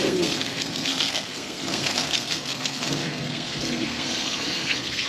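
Water spraying from a garden hose onto a metal cleaning table: a steady splashing hiss.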